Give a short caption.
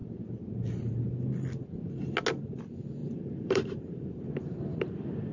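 Hand tools and small wooden offcuts handled on a wooden workbench.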